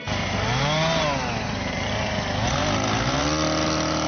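Gas-powered brush cutter engine revving up and dropping back, then revving up again about three seconds in and held at high speed while cutting brush.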